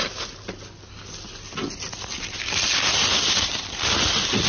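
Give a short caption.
Plastic and paper bags crinkling and rustling as they are handled at the counter, in irregular scrapes.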